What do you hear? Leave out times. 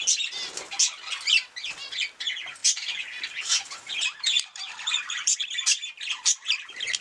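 Budgerigars chattering and warbling continuously, with many sharp clicks and taps scattered throughout.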